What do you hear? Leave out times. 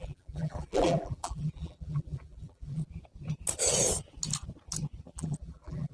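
Close-miked eating sounds: chewing and mouth clicks while eating rice mixed with curry, with fingers squishing and mixing the wet rice on a steel tray.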